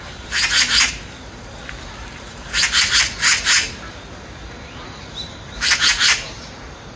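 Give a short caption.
Oriental magpie (Pica serica) giving its rattling chatter call.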